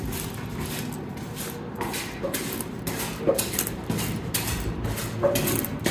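Footsteps on a gritty concrete floor and steps, soft scuffs about three a second, with loose debris underfoot.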